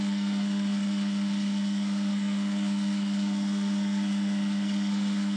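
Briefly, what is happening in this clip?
BL250D bench lathe running at a steady speed, its motor and drive giving an even hum with one strong low tone.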